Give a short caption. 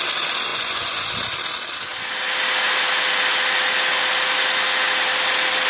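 Small DC electric motor of a handmade toy combine harvester whirring as it drives the machine's belts and gears.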